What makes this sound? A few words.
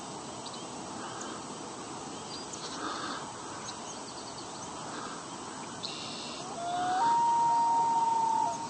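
animal call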